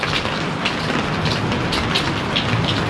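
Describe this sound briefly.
Steady tropical rain, with many sharp drips and splashes of drops landing close by.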